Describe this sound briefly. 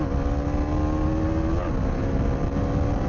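Bajaj Dominar 400's single-cylinder engine at full throttle heard from the bike, under heavy wind noise.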